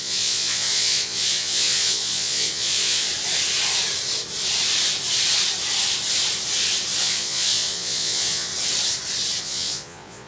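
Blackboard duster rubbed back and forth across a chalkboard, wiping off chalk writing: a run of quick scrubbing strokes, about two a second, that stops shortly before the end.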